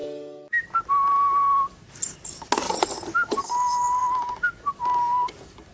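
Whistling: three held notes at about the same pitch, each opening with a short upward flick, with a few light clatters and clicks in between.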